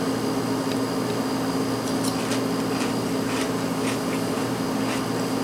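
Steady low electrical hum, with faint scattered crunches of crispy bacon being chewed.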